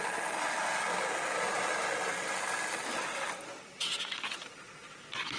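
Model railway locomotive running along the track, a steady whirr of its small electric motor and wheels on the rails that stops about three and a half seconds in. Two short bursts of clicking follow.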